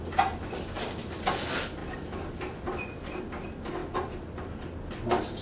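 Hands working the metal wheel cover door of a benchtop band saw: a series of light clicks and knocks with a brief scrape, over a low steady hum.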